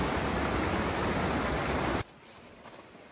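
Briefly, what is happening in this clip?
Jungle waterfall: a steady rush of falling water.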